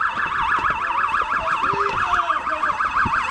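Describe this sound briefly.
Police car siren sounding in a fast warble.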